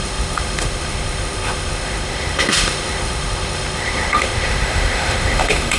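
Metal vacuum flask and its cup clinking and clicking as they are handled and fitted back together: a few sharp knocks, the loudest about two and a half seconds in and two close together near the end, over a steady soft hiss.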